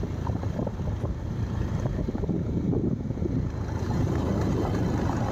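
A vehicle running along a rough dirt road: steady engine and road rumble with irregular knocks, and wind buffeting the microphone. It gets louder about four seconds in.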